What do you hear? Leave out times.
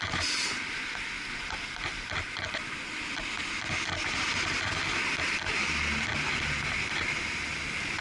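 Muffled road-traffic and riding noise heard through an action camera's waterproof housing on a moving bicycle, with a steady rush and frequent small knocks and rattles. Vehicles swell past a few times.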